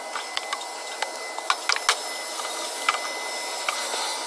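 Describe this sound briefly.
Power sanding of a wooden bowl on the lathe.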